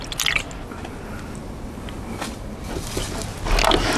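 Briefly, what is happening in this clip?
Water splashing, sloshing and dripping in a vat as paper pulp is poured in from a gourd bowl and a bamboo papermaking screen is dipped and lifted through it to form a sheet of traditional Korean paper, heard in short separate stretches.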